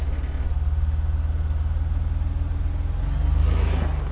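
2020 Jeep Wrangler EcoDiesel's 3.0-litre turbodiesel V6 running at low revs with a deep, even drone. The revs rise about three seconds in and drop back just before the end.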